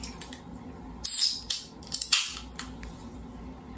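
A Sprite soda can being opened by its pull tab. It gives a sharp crack and a hiss of escaping carbonation about a second in, then a second, shorter hiss about a second later.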